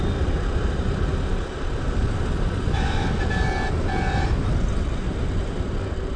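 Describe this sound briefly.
Motorcycle riding at speed on an open road, with steady engine and wind rush.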